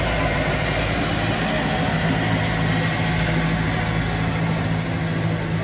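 Ice cream truck's engine idling steadily, a constant hum.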